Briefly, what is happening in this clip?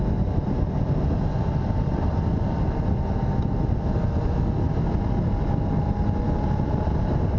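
Motorcycle engine running at a steady cruise, its note drifting slowly up and down, with wind rushing over the camera microphone.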